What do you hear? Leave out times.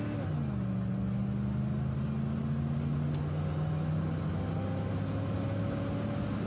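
Ford 460 (7.5-litre) V8 in an F-250 pickup accelerating hard through a Flowmaster muffler, heard from inside the cab.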